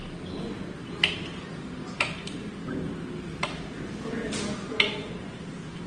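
Hafted stone axe chopping into a standing tree trunk, five sharp knocks at uneven intervals of about a second, heard from a display screen's small speaker.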